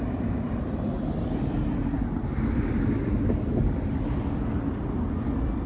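Steady low rumble of wind buffeting the phone's microphone, mixed with road traffic, with a single low thump near the end.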